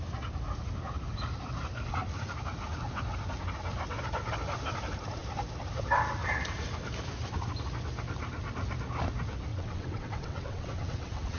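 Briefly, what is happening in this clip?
Labrador retrievers panting faintly as they move through tall grass, with four short animal calls spread through the stretch.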